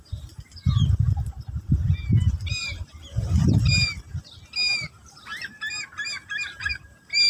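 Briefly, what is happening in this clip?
Sparrows chirping over and over in short, curved notes.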